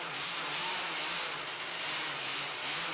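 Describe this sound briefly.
CRRC GW26i water-cooled 26cc two-stroke gasoline engine in an RC boat running loudly on its first run, out of the water, its speed wavering up and down with light throttle.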